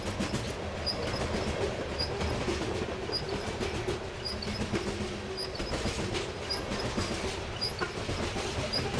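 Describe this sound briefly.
Loaded coal hopper cars of a freight train rolling past, a steady rumble of steel wheels on rail with a light, regular clicking.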